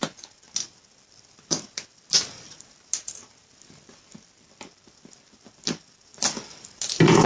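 Scattered small clicks and taps of a bicycle saddle's plastic shell and leatherette cover being handled, then, about six and a half seconds in, a short, louder rustling crackle of the cover material being worked.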